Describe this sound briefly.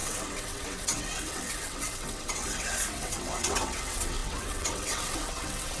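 Thick dry-fish and potato curry sizzling in a kadhai over a high gas flame as its gravy is cooked down, while a spatula stirs and scrapes through it. A few sharp clicks of the spatula against the pan stand out.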